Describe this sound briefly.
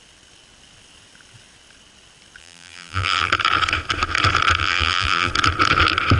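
White-tailed buck's muzzle right at the GoPro.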